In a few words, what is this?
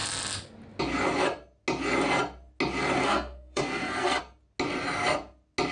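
hand file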